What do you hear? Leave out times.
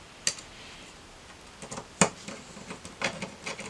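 Small screwdriver driving tiny screws through a Raspberry Pi add-on board into its support pillars: light clicks and scrapes of metal on metal.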